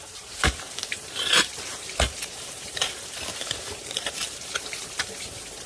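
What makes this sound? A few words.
knocks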